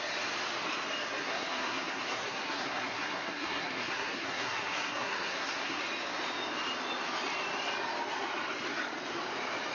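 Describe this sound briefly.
Double-stack intermodal freight train's well cars rolling past, a steady rumble of steel wheels on rail with sharp clicks from the rail joints and a faint high squeal now and then.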